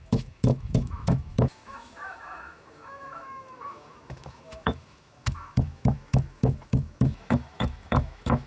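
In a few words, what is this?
mortar and pestle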